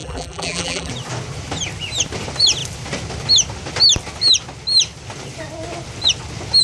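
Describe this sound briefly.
Barred Plymouth Rock chicks peeping.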